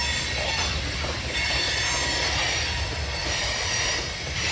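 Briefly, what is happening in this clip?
Freight train of boxcars and covered hoppers rolling past: a steady rumble of wheels on rail, with high-pitched wheel squeal ringing over it.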